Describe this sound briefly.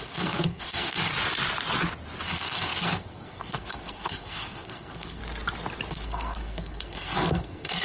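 Hands pressing, squeezing and stretching soft, wet slime: irregular squelches and sticky pops as trapped air is squeezed out.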